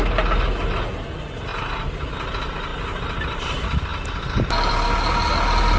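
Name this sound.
heavy machinery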